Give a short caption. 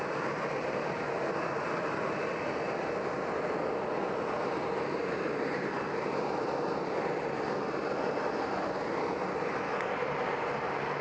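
Jet engines of a Boeing 737-700 (CFM56-7B turbofans) running at idle as the aircraft taxis in to park. A steady rushing noise with a thin, constant high whine.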